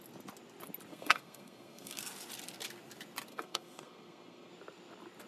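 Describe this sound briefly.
Scattered crinkles, clicks and light knocks as foil-faced butyl sound-deadening sheets are handled and someone moves about in the bare sheet-metal van, with a few longer rustles, over a low steady hum.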